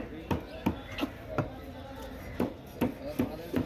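Heavy curved chopper knife hacking a cobia into chunks on a chopping block: a run of sharp chops about three a second, with a pause of about a second near the middle.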